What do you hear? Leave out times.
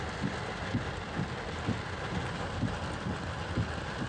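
Heavy torrential rain pelting a car's roof and windshield, heard from inside the cabin as a steady hiss.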